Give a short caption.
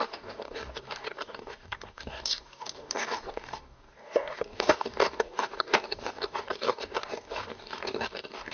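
Close-miked eating sounds.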